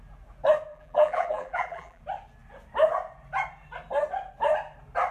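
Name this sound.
dog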